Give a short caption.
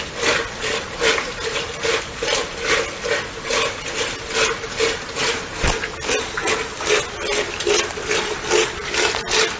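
Traditional Nepali wooden churn (madani) spun back and forth by a pulled cord in a pot.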